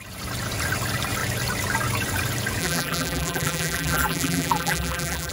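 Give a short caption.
Small garden fountain running on a pond pump: water spraying up and falling back onto the stones in a steady splash.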